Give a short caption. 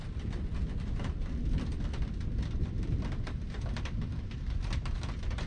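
Heavy rain pattering densely, with thunder rumbling low underneath.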